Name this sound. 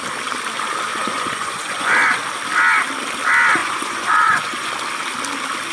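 animal call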